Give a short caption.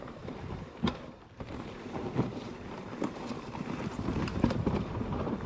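Mountain bike riding down a rough singletrack trail: tyres rolling over dirt, roots and stones, with the bike rattling and knocking unevenly throughout.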